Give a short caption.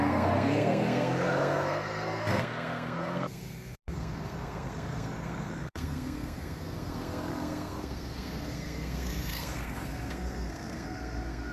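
Tuned car engines revving hard.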